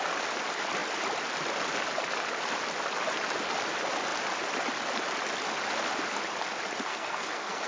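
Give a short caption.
A shallow river running over rocks: a steady rushing hiss of flowing water.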